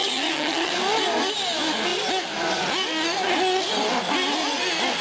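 Several 1/8-scale nitro R/C cars' small glow engines, mostly Associated SC8 short-course trucks, revving and easing off as they lap the track, their whines rising and falling and overlapping one another.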